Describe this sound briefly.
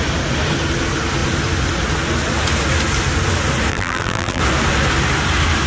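Violent windstorm with heavy rain.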